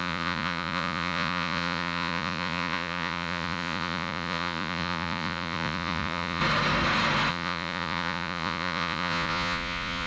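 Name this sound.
machinery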